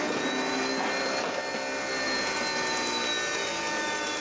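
JetCat P-160 model jet turbine running steadily at idle on its first run: a constant whine, with its highest tone drifting slightly up and then back down. A few light clicks sound in the first second and a half.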